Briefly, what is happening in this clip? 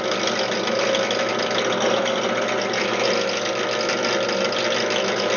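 Benchtop drill press running steadily, its motor giving a constant mechanical hum.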